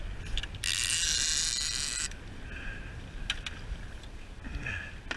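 Line-counter trolling reel whirring for about a second and a half, with scattered sharp clicks of its mechanism before and after, as a hooked fish is fought at the boat.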